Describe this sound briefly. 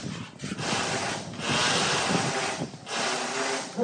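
Notched steel trowel scraping and combing cement tile adhesive across a concrete floor, stroke after stroke with short breaks between them.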